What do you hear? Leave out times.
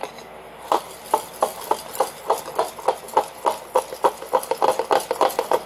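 A metal utensil beating thick tempura-flour batter in a ceramic bowl.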